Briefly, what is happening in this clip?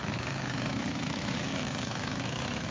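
Several go-kart engines running together, heard as a loud, steady blend of engine noise with no single engine standing out.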